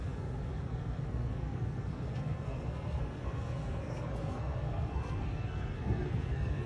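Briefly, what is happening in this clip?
Yokohama Municipal Subway Blue Line train running, heard from the gangway between cars: a steady low rumble of wheels on rail.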